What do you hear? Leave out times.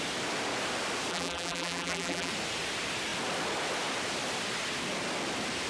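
Freefall wind rushing loudly and steadily over a skydiver's helmet-mounted camera.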